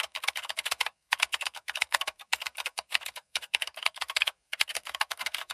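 Computer keyboard typing: rapid key clicks in about three runs separated by brief pauses.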